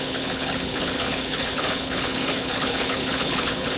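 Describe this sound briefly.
Paper tape punch running, punching a frame-count and exposure-cue tape for a film printer: a steady, fast mechanical chatter over a constant hum.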